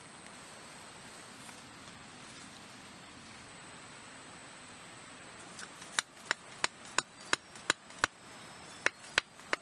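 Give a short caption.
Broad-bladed knife chopping into the soil to dig a hole.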